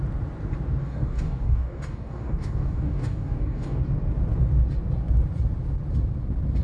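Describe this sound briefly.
Steady low rumble of a car driving through city streets, its road and engine noise rising and falling with the traffic.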